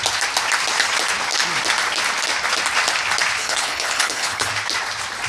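Audience applauding, with single claps close by standing out sharply from the general clapping. It fades away near the end.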